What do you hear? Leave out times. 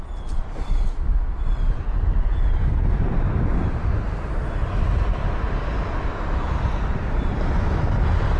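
Steady rush of multi-lane highway traffic, with wind buffeting the microphone.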